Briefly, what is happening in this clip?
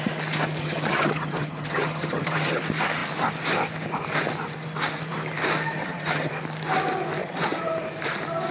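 Footsteps of a person walking through dry, short pasture grass: a run of soft, uneven crunching steps.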